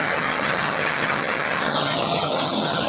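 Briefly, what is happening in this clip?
Shallow rocky stream rushing and splashing over stones, a loud, steady water noise.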